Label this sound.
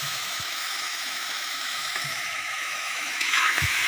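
frying food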